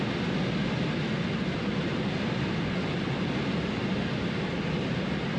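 Steady wind and road noise inside the cabin of a Honda Civic Type R FN2 running flat out at about 237 km/h, over its K20 2.0-litre four-cylinder engine held high in the revs.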